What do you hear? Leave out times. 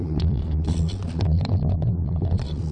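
Steady road and wind noise of a car driving at highway speed, a low rumble with many small clicks and rattles scattered throughout.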